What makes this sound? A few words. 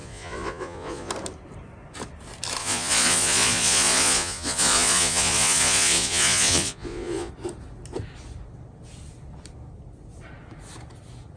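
tissue paper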